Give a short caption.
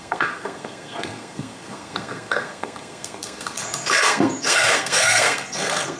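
Cordless drill driving screws into a timber skirting board, fixing a surface-mount TV socket.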